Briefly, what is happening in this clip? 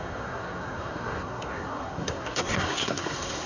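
An exterior door with a glass panel being unlatched and pushed open.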